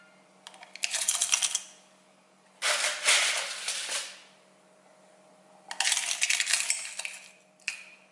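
Crushed ice dropped by hand into a tall glass flute in three handfuls, about a half, two and a half and five and a half seconds in, with a short fourth near the end; each time the pieces clink and rattle against the glass.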